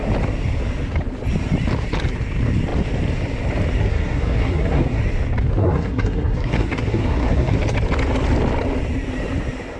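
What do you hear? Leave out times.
Wind buffeting the camera microphone over the rumble and rattle of a Specialized Stumpjumper Evo mountain bike descending dry dirt singletrack, tyres crunching over the trail with frequent small knocks from the bike.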